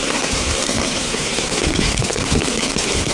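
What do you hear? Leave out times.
Steady rain falling on a surface.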